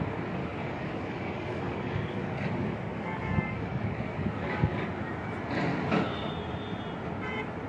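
Steady road-traffic noise from a busy highway, with several short vehicle horn honks scattered through.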